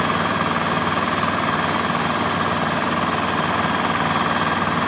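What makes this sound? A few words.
engine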